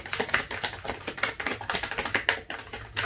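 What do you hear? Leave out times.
A deck of tarot cards being shuffled by hand.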